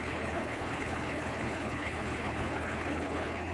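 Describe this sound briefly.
SANY truck crane's diesel engine running steadily with a low, even hum.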